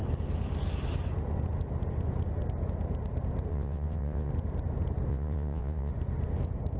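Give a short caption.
Motorcycle engine running steadily at low speed and idling, with a constant low hum and road noise, heard from a helmet-mounted camera.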